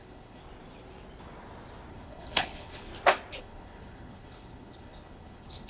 Sound effects > Animals
Finches and Robins moving about on a tin roof in a suburban backyard at Sunrise on an overcast winters day.